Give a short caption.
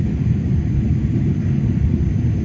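Steady low rumble of a jet airliner's engines and airflow heard inside the passenger cabin during the climb after takeoff.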